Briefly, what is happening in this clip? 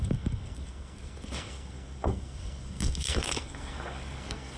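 Handling noise from a phone held and moved close to its microphone.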